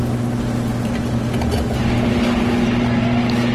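A steady low mechanical hum, with a faint click about a third of half a second in and another near the end.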